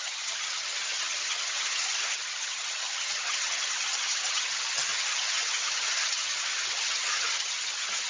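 Small natural waterfall spilling over a rock face, a steady splashing hiss of falling water.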